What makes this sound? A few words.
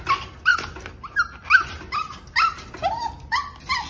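dog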